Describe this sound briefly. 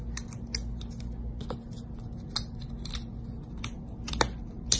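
Irregular small plastic clicks and taps as an Audi flip remote key's plastic shell is assembled by hand: a small screwdriver working a screw, the case parts snapping together, with a few sharper snaps.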